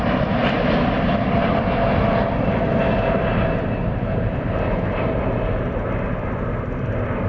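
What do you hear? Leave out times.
Boeing 787-9 Dreamliner's twin turbofan jet engines at takeoff thrust: a loud, steady jet roar with several whining tones as the airliner rolls down the runway, lifts off and climbs away.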